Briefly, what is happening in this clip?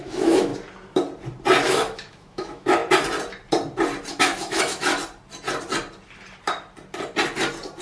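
Paint roller rolling emulsion onto a plastered wall in quick, even repeated strokes.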